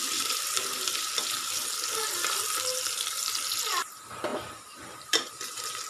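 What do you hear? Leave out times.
Sliced onions and green chillies sizzling in hot oil in an aluminium pressure cooker while being stirred with a spatula.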